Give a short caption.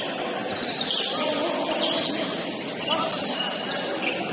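Indoor basketball game on a gym court.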